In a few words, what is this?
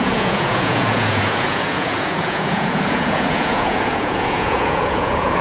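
jet aircraft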